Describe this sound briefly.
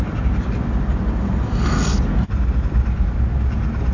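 Boxer dog panting inside a moving Ford Ranger pickup, over the steady low rumble of the truck on the road.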